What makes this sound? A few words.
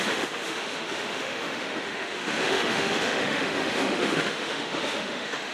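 freight train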